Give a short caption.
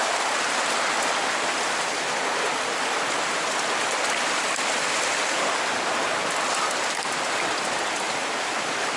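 Fast-flowing stream rushing through a rock channel, a steady hiss of running water, with a few faint clicks.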